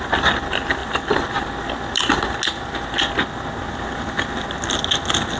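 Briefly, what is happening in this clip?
Close-up eating sounds: scattered sharp mouth clicks and lip smacks as rice and fried tilapia are chewed.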